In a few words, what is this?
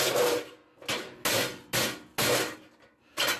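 screwdriver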